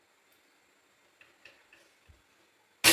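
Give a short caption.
A metal utensil striking an aluminium pan while boiled vegetables are mashed for pav bhaji. There are soft taps.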